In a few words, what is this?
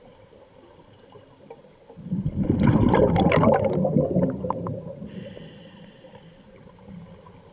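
scuba regulator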